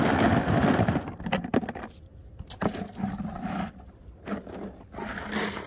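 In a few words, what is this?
pretzels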